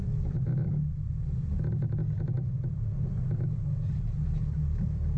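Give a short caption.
Sport-fishing boat's engine running steadily at trolling speed, a low drone with a steady hiss over it.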